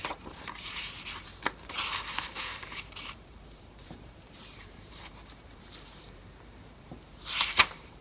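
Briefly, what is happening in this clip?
Soft paper rustling and sliding as a small card is handled and tucked into a paper journal page, with a few light clicks.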